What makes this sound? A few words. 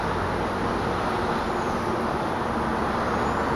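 ambient noise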